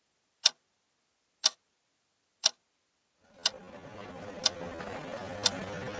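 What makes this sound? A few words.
clock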